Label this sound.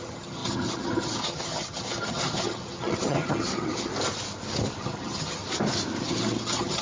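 chuck cleaning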